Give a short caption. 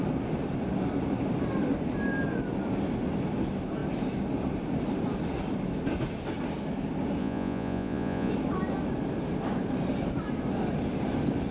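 Stockholm Metro C6 subway train running through a tunnel, heard from inside the car: a steady rumble of wheels on rail.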